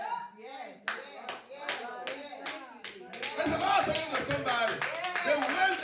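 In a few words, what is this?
clapping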